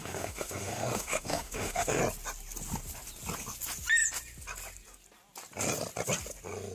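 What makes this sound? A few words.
dog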